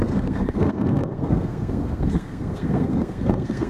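Horse's hooves striking a dirt arena at a gallop, an uneven run of dull thuds as the mare turns through a pole-bending pattern.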